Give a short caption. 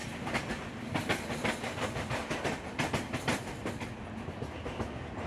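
Train running on the line, its wheels clicking irregularly over rail joints above a steady low rumble.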